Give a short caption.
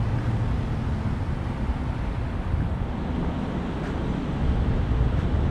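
Outdoor ambience of wind noise on the camera microphone, with road traffic underneath.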